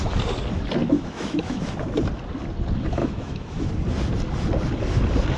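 Wind buffeting the microphone with a steady low rumble, while small choppy waves lap and slap against the hull of a small fishing boat in irregular splashes.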